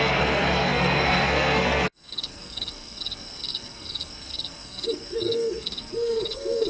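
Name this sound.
cricket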